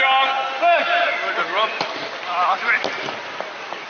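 Players' voices calling across a football pitch, then a single sharp kick of a football about three seconds in, a shot on goal.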